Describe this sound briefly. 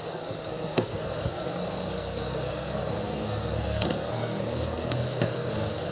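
A handful of sharp light clicks and taps from small phone parts being handled, over a steady background hiss and hum.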